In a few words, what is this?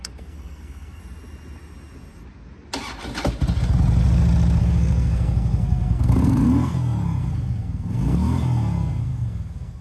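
motorcycle engine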